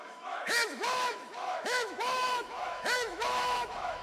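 A group of men's voices shouting short calls in unison, over and over. Each call arches up and falls in pitch.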